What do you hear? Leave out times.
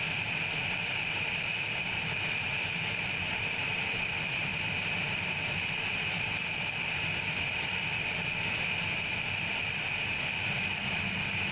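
A Honda Civic 1.5 at speed, heard from a roof-mounted camera.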